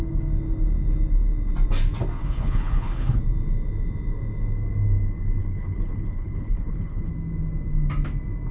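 Electric train running, heard inside the driver's cab: a steady low rumble with faint drive tones that shift in pitch, broken by two short hisses, one about one and a half seconds in that trails off over a second or so and another near the end.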